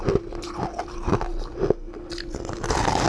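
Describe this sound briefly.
Crunching of soft, fluffy ice as it is squeezed by hand and bitten and chewed, many small crunches in quick succession.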